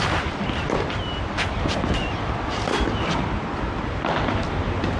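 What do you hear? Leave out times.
Tennis rally on a clay court.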